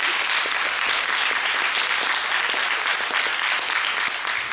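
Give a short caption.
Concert audience applauding.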